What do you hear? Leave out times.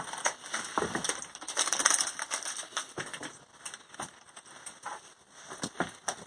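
Footsteps crunching over broken brick and concrete rubble: irregular crunches and scrapes.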